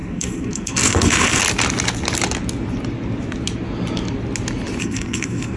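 Plastic toy train track pieces being handled and sorted. There is a louder rustle about half a second in, then scattered light clicks and clacks of pieces knocking together.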